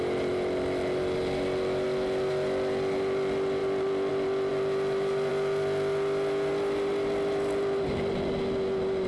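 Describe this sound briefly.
Stock car's V8 engine running hard at high revs, heard loud from inside the cockpit. The note holds mostly steady and dips slightly in pitch a few times.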